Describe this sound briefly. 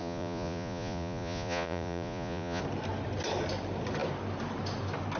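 Plastic parts of a Samsung mini-split indoor unit clicking and knocking as the control box cover is handled and fitted back on: a few sharp clicks.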